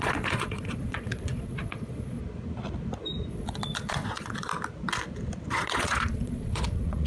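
Scattered sharp clicks and taps of graham crackers being handled and laid into a plastic container, with scissors cutting through a cracker partway through.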